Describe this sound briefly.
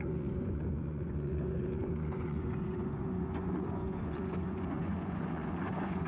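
Tata Hitachi tracked excavator working: its diesel engine runs steadily with a constant whining tone, while the bucket scrapes and knocks against rock and soil, with a few sharp knocks scattered through.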